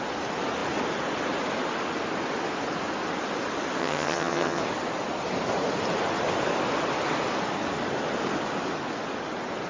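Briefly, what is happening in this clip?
Ocean waves washing in a steady rushing noise that swells and eases slowly.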